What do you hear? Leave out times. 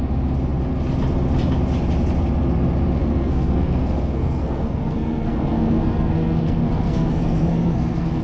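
City bus engine and road noise heard from inside the passenger cabin while the bus is driving, a steady low rumble with the engine's pitch rising and falling as it speeds up and slows.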